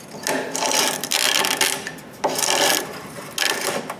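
Utility knife slicing off the excess screen mesh along the spline channel of a screen door frame, a rasping cut in four strokes.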